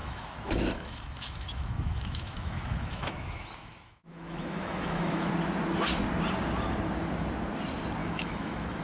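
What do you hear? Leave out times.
Gear knocking and clattering in a hatchback's open boot.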